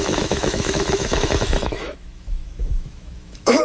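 Bong rip: water bubbling and gurgling rapidly through a bong as smoke is drawn, cutting off abruptly about halfway through. A short loud sound starts just before the end.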